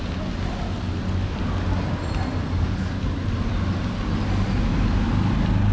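Road traffic with vehicle engines running, and a low engine hum that grows louder near the end as a vehicle comes close.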